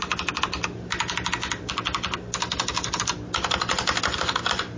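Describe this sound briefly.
Typing on a Royal Kludge RK68 65% mechanical keyboard with red linear switches: rapid runs of key clacks broken by short pauses.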